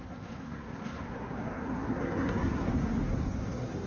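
Traffic noise from a car passing on a nearby road: a steady rush that grows louder over the first three seconds or so.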